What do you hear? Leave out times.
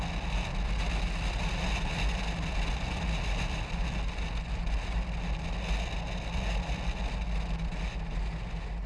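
Wind rushing over the microphone of a motorcycle coasting downhill with its engine switched off, with no engine sound.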